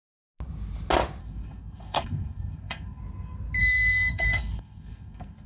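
A few sharp plastic clicks, the loudest about a second in, then a CyberPower UPS beeping: one beep of about half a second and a shorter one right after it.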